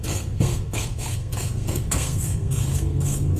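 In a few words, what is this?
scratching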